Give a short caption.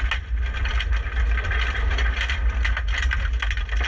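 BMW 318i (E30) rally car's four-cylinder engine running at stage speed on a gravel road, heard from inside the roll-caged cabin over a heavy low rumble. Frequent clicks and rattles from stones and the shell run through it.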